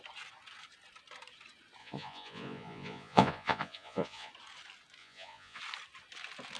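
Scattered knocks and rustles in a wooden cattle pen as a cow moves close to the microphone. About three and a half seconds in there is a quick cluster of sharp knocks, the loudest sound.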